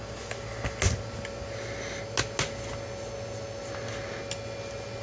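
Sharp clicks of small screws and a screwdriver being handled against a laptop's plastic case during disassembly. There is one loud click about a second in, a quick pair of clicks about a second and a half later, and a few faint ticks.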